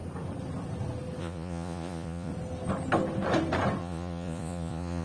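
Hyundai excavator running steadily as its bucket dumps a load of soil into a steel dump truck bed. There are a few brief, louder sounds about two and a half to three and a half seconds in as the soil drops into the bed.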